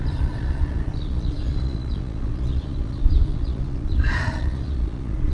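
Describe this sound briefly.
Four short, breathy exhales, well spread out, from someone doing slow squats on a balance board, over faint bird chirps and a steady low hum.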